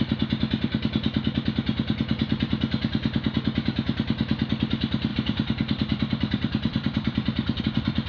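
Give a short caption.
An engine running steadily at idle, with an even, rapid beat.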